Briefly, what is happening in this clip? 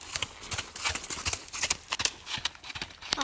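Hoofbeats of a ridden pony moving over a sandy arena track: a run of sharp, irregular clops, loudest as it passes close by.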